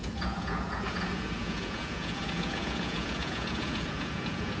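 Maybank ATM's internal mechanism running: a click, then a steady mechanical whirring.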